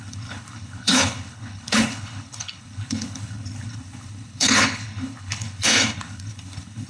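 Metal slotted ladle clinking against a steel pot, four sharp knocks as boiled chicken pieces are lifted out of the broth onto a plate, with broth dripping. A low steady hum runs underneath.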